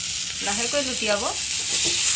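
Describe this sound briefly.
Maggi noodle omelette sizzling loudly as it fries in a steel pan while it is turned over with a spatula.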